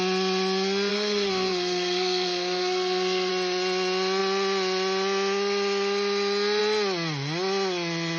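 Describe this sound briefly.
Stihl MS 400 C chainsaw's 67 cc two-stroke engine running at high revs while cutting through a large log.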